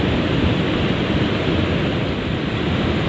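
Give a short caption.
Water spilling over a weir, a steady loud rush.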